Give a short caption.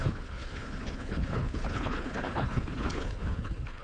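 Onboard sound of an enduro bike being ridden over a rough trail: wind buffeting the microphone and the bike rattling and rumbling over the ground, rising and falling in loudness.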